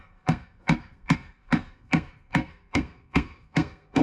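Eleven sharp wooden knocks in a steady rhythm, about two and a half a second: blows driving a wooden leg peg into a drilled hole in a split log to make a stool leg.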